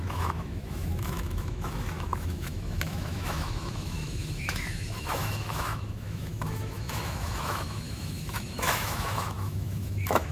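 Hands digging and scooping in a tub of dry sand-cement mix: gritty rustling and crunching in repeated strokes, the longest about eight and a half seconds in, over a steady low hum.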